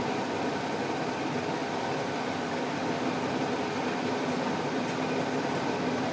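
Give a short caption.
Steady mechanical hum and hiss that does not change.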